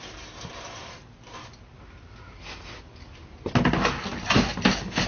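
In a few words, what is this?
dustpan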